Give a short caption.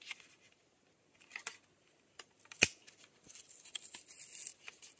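Lip balm packaging being unwrapped by hand: irregular crinkling, tearing and sharp clicks, in bursts with short pauses.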